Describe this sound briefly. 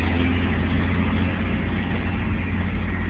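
Heavy diesel engine of an excavator running steadily, without revving.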